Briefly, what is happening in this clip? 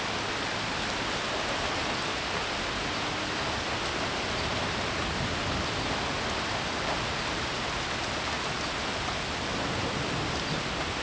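Steady rushing noise of gusty wind and light rain as a thunderstorm moves in.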